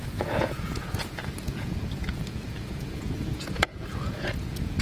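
Wood fire crackling under a wire grill, with scattered sharp pops and one loud crack about three and a half seconds in, over a steady low rumble.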